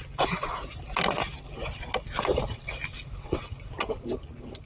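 Dry leaf litter rustling and crunching with sharp twig snaps. There are about half a dozen irregular cracks, the loudest a little over half a second in.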